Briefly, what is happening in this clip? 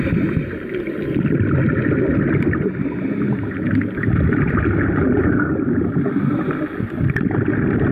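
Muffled underwater noise picked up by a camera in a waterproof housing.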